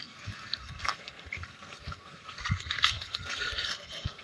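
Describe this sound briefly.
Dry straw rustling and crackling as small puppies crawl and scramble over it, with low bumps of the phone being handled.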